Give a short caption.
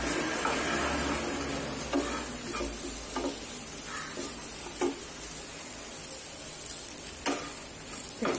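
Chopped okra frying in a pan with a steady high sizzle. A spatula stirs it, scraping and knocking against the pan at irregular intervals. The stir-fry is in its last minute or so of cooking.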